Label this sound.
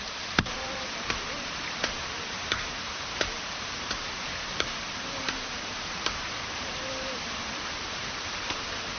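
chopping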